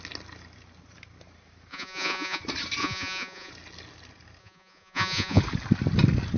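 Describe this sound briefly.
A perforated metal skimmer scoops boiled chicken out of its cooking liquid and tips it into an aluminium bowl: liquid splashing and dripping, with clinks of metal on metal.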